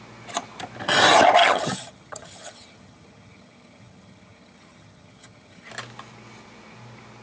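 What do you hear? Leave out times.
A Fiskars paper trimmer's blade sliding through a sheet of paper.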